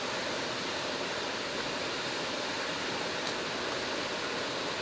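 Steady rush of a small creek waterfall, water spilling over granite boulders into a pool.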